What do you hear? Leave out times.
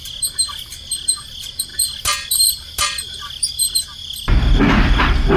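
Crickets chirping steadily.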